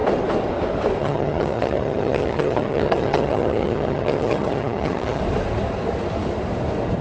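Tourist-train passenger carriage running along the track, heard from an open window: a steady rumble of wheels on rails with irregular clicks and knocks, the clickety-clack of the running gear.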